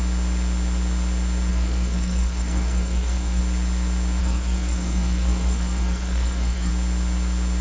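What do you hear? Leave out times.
Steady low electrical hum, unchanging throughout, with no other sound over it.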